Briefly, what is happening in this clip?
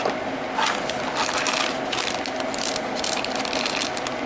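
Cardboard and paper packaging being handled: a phone box's cardboard insert and paper pieces rustling, scraping and tapping in a string of short crinkles and clicks.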